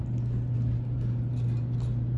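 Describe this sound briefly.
Guinea pigs nibbling a raspberry held at the cage bars: faint, irregular little clicks of chewing, over a steady low hum.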